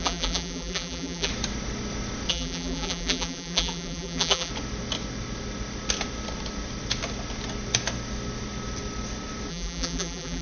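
Computer keyboard being typed on: scattered key clicks, single and in short runs, over a faint steady hum.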